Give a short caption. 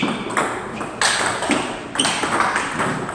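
Table tennis ball being hit back and forth in a rally.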